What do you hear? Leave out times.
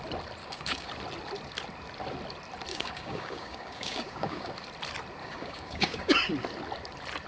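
Kayak paddle strokes dipping into calm water.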